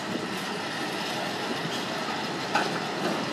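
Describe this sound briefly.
Long freight train of hooded steel-coil wagons rolling past close by, with wheels rumbling and clacking over the rail joints.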